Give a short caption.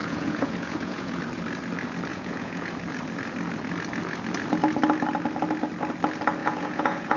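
An orange box fan and several small electric desk fans running together: a steady motor hum and blade whir.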